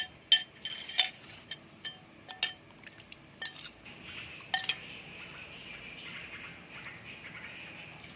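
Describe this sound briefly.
Sharp clinks with a short ring, as a metal spoon knocks against a ceramic bowl while scooping fish amok mixture.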